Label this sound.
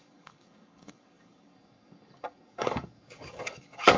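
plastic holder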